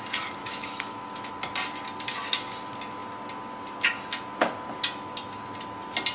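Curry leaves crackling in hot oil in a steel kadai: irregular small pops and spits of moisture bursting in the oil, with a sharper click of the metal ladle about four and a half seconds in.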